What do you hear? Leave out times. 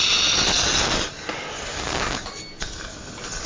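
Surgical implant drill handpiece running under saline irrigation while finishing the implant bed in the jawbone.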